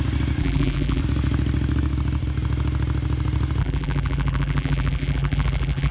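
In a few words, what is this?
motorcycle engine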